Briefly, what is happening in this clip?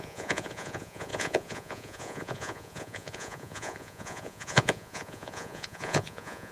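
Hand screwdriver driving a Phillips screw into the metal bracket of a car door handle: faint, irregular small clicks and scrapes.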